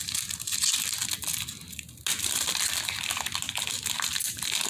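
Foil wrapper of a Panini Prestige football card pack crinkling as it is handled in the hands. The crinkling dies down briefly about two seconds in, then resumes.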